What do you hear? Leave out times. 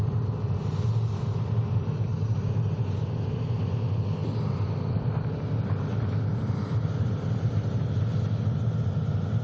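Link-Belt hydraulic excavator's diesel engine running steadily, a constant low drone.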